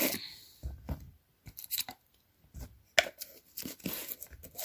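Elasti Plasti putty being pulled and torn off by hand, with sticky tearing and squishing noises and the plastic tub handled. Scattered light clicks and scrapes with short silent gaps; the sharpest click comes a little after three seconds in.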